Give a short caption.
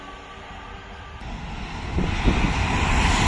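ČD InterPanter electric multiple unit passing close by at speed.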